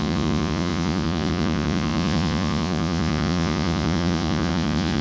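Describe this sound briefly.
Small engine of an articulated mini tractor running steadily at low road speed, a fast, even clatter that does not let up.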